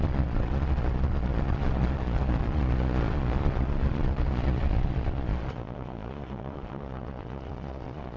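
Wind buffeting the microphone over road and engine rumble from a Royal Enfield Himalayan 411 motorcycle at road speed. About five and a half seconds in it drops to a quieter, steadier rush of wind.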